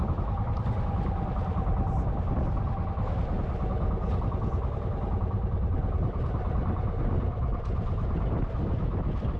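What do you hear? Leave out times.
Boat engine running steadily at an even speed, with no change in pace.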